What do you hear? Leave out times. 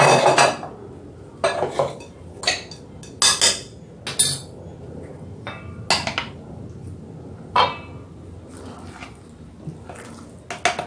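Metal spoon clinking and scraping against a ceramic bowl and a stainless steel mixing bowl as chopped garlic chives are scooped into flour batter: a run of quick clinks.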